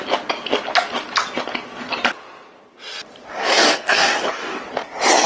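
A run of light clicks and taps, then two people slurping ramen noodles in long, hissing pulls from about three seconds in.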